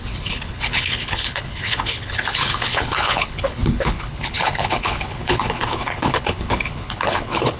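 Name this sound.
scissors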